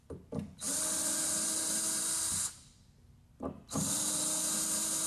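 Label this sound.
drill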